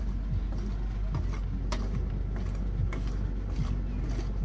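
Metal spatulas scraping and clicking against the steel cold plate of a rolled ice cream machine as the frozen mixture is spread out, several sharp separate strikes over a steady low hum.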